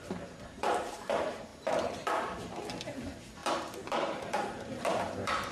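Stage-combat prop swords clashing in a fight: a quick series of about nine sharp knocks, each with a short ring, with a pause of about a second and a half in the middle.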